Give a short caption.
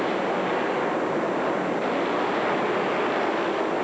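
Engines of several three-wheeler ATVs racing together, blending into a steady, even engine noise with no single machine standing out.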